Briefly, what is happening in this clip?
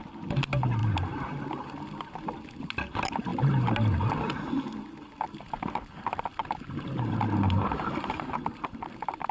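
Scuba diver breathing through a regulator underwater: exhaled bubbles gurgle.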